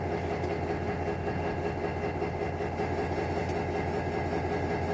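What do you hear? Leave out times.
GT22 diesel-electric locomotive's engine being started.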